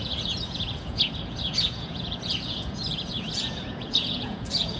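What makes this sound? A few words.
quail chick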